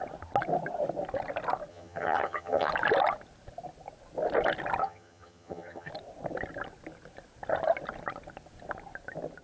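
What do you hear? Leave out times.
Wading through shallow seawater.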